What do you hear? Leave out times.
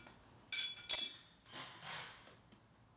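Metal tire levers clinking against an alloy motorcycle wheel rim as the tire is levered onto it.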